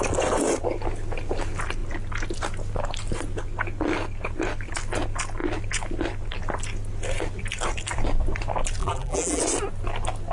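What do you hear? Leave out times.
Close-miked chewing of sauce-coated dumplings: wet smacking and clicking mouth sounds.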